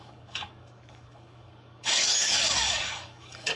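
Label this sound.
impact gun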